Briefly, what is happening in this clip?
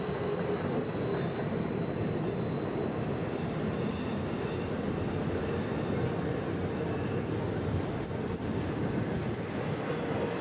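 Double-stack intermodal well cars of a freight train rolling past close by, with a steady rumble and rattle of steel wheels on rail.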